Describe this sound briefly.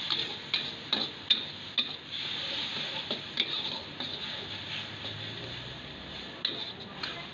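Mee goreng noodles frying in a wok: a steady sizzle, with the metal wok spatula scraping and clanking against the pan as the noodles are tossed.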